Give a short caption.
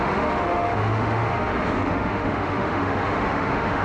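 Diesel engine of a Scania-chassised Modasa Zeus double-decker coach running as the coach moves slowly, a steady low drone.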